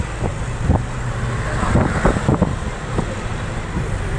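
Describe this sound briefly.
Inside a moving bus: steady engine and road rumble with wind at the window, broken by irregular knocks and rattles from the bus body.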